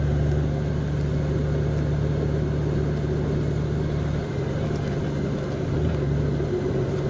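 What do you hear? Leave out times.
A motor vehicle's engine running under way, with road noise. The engine note holds steady for long stretches, dips and shifts a few times.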